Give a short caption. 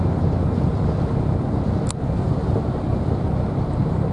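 Wind buffeting the microphone as a steady low rumble.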